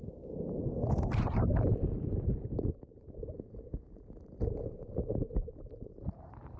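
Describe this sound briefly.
Rough sea surf breaking and churning around a waterproof GoPro at the waterline, water washing and sloshing over the camera in uneven surges.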